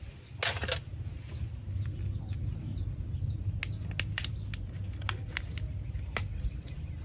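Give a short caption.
Scattered clicks and knocks of plastic and glass phone bodies being picked up and handled.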